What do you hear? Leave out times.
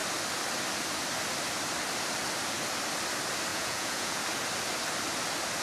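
Waterfall cascading down rock ledges into a rocky creek: a steady rush of falling water.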